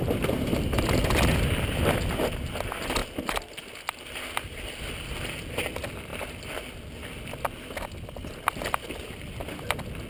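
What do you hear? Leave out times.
Mountain bike riding fast downhill on a dirt trail, heard from a camera on the bike or rider: tyres rolling over dirt and rock with wind rushing over the microphone, swelling and fading with speed. Sharp knocks and rattles come now and then as the bike hits bumps.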